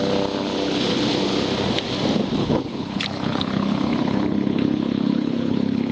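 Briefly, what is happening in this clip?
Wind on the microphone and choppy water around a kayak.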